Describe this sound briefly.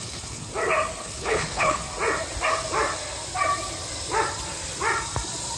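A dog barking repeatedly, a dozen or so short barks at a fairly steady pace.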